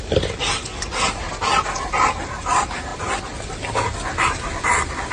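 A dog panting steadily, about two breaths a second.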